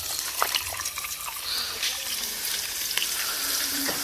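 Flour-breaded mojarra frying in hot oil in a steel pan: a steady sizzling hiss with scattered crackles, growing stronger near the end as the fish settles into the oil.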